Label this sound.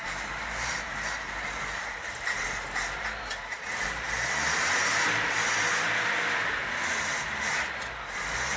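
car engine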